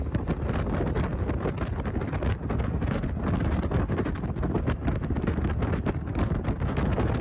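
Wind buffeting the microphone of a camera filmed from a moving vehicle, a loud, dense rumble that flutters rapidly, with the vehicle's road noise underneath.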